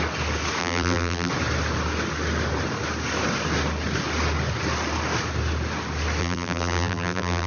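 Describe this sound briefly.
Wind buffeting the microphone and water rushing and splashing along the hull of a small motorboat underway, in a steady loud rush with irregular low gusts.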